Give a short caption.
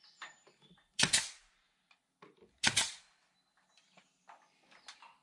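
Nails being driven into soffit boards.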